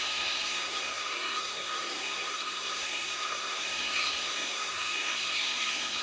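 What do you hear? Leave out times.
DeWalt rotary polisher with a foam pad running steadily while it buffs cutting compound into fresh paint on a panel.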